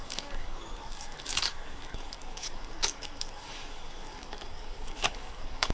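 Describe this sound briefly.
Irregular sharp clicks and light knocks, about a dozen scattered through, over a faint steady background noise.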